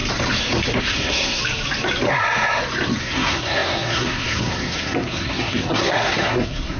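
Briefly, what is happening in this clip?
Seawater gushing and splashing up through an open through-hull fitting below the waterline into the bilge while the speed transducer is worked back into its housing.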